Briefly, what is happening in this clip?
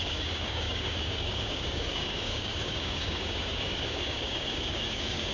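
Freight cars rolling past at speed: a steady, continuous rumble of steel wheels on rail.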